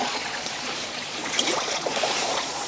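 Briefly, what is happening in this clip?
A hooked bream splashing at the water's surface as it is played in, with steady water sloshing and a few sharper splashes scattered through.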